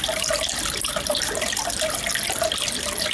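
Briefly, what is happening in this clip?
Aquarium water bubbling and trickling steadily, with a dense patter of tiny splashes.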